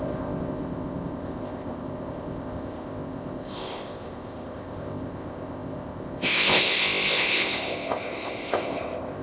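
Compressed air hissing from the pneumatic system of a JR 115 series electric train car, heard from inside the car over its steady low hum: a short hiss about four seconds in, then a louder hiss lasting about two and a half seconds.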